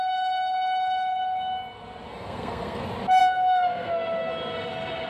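WAP-7 electric locomotive's horn sounding a long steady blast as the express approaches, then stopping. A second horn blast about three seconds in is the loudest moment and falls in pitch as the locomotive passes, over the rising rumble and clatter of the coaches running through at speed.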